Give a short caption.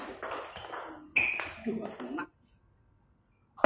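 Table tennis rally: the celluloid ball ticking off the rackets and the table in quick succession.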